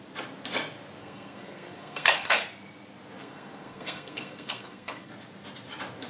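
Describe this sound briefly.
Metal painting knife clinking and tapping as paint is picked up and worked. Scattered sharp clicks.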